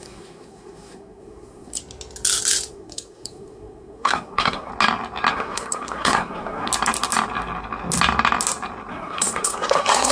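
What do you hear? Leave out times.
Many glass marbles rolling and clacking down carved wooden marble-run slopes.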